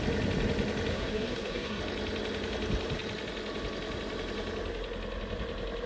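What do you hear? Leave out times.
Four-cylinder petrol engine of a 2014 Hyundai Sonata Hybrid running steadily at idle, heard from close over the open engine bay.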